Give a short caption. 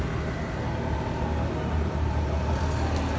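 Steady low rumble of motor traffic, with a few sharp metallic clicks of scissors snipping fried batagor pieces.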